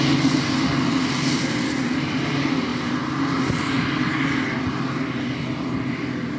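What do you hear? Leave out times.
Claas Jaguar 940 forage harvester chopping grass under load, its engine and chopper running steadily alongside the tractor hauling the trailer.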